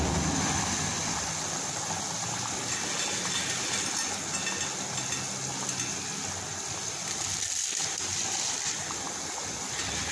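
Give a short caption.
Pot of aash soup boiling hard, a steady bubbling hiss, with a few sharp clinks of metal on the pot.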